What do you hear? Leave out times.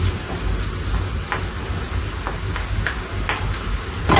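Stir-fried noodles with shrimp and vegetables being tossed in a metal pan with two wooden spoons, the spoons scraping and knocking against the pan over a faint sizzle.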